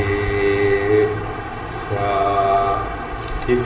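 A man singing Indian sargam syllables, unaccompanied voice holding each note at a steady pitch: two long held notes with a short break between.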